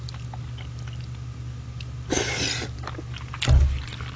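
A man slurping jajangmyeon noodles close to a microphone and chewing, with a half-second slurp about two seconds in and small wet clicks of eating. A sharp thump just before the end is the loudest sound, over a steady low hum.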